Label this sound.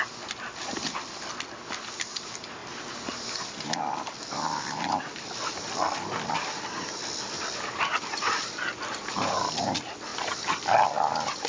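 dog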